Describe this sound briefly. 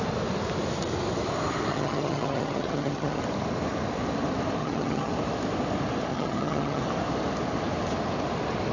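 Steady rush of a flash flood: shallow, muddy floodwater flowing fast across a sandy wadi bed, carrying foam and brush.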